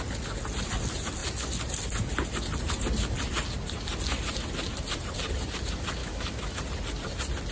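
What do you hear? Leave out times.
Several guinea pigs chewing and nibbling fresh grass: a dense, continuous run of fast, small crunching clicks.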